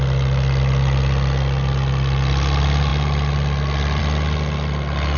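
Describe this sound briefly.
Farmall M tractor's four-cylinder engine running steadily under load as it pulls a weight-transfer sled.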